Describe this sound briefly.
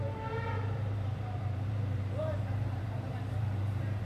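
A loud, steady low hum with several steady tones above it, like a machine running, and people talking in the background.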